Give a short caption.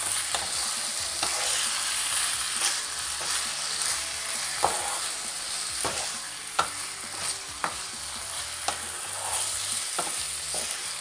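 Raw chicken pieces sizzling in masala in a non-stick kadai while a wooden spatula stirs them, with irregular knocks and scrapes of the spatula against the pan.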